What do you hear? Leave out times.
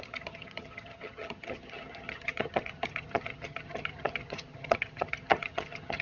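A utensil clicking and scraping against a bowl as yogurt, egg and oil are beaten together by hand.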